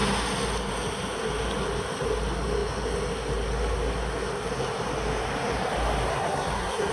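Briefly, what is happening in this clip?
Riding noise from a bicycle on wet asphalt: wind rushing over a bike-mounted camera's microphone, with steady tyre hiss on the wet road and a low, uneven buffeting underneath.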